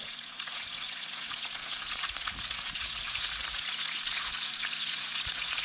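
Pieces of piau fish frying in hot fat in a cast-iron skillet: a steady sizzle with fine pops that grows louder as more pieces are dropped in, with a sharp rise near the end.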